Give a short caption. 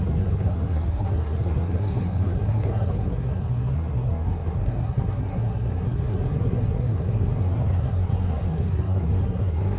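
Wright Eclipse Gemini double-decker bus heard from inside, its diesel engine pulling hard as the bus moves off and gathers speed.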